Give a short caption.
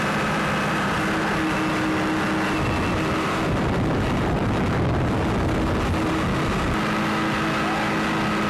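Diesel engine of an aircraft tow tractor running steadily, loud, with a constant low hum.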